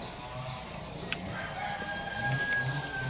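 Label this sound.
rooster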